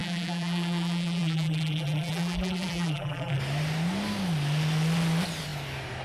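Turbocharged diesel engine of an International Harvester limited pro stock pulling tractor running at full load as it drags the sled down the track. The engine note sags slowly, rises and falls twice in the middle, then drops and gets quieter about five and a half seconds in.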